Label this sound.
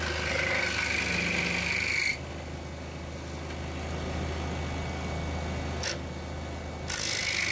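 scroll saw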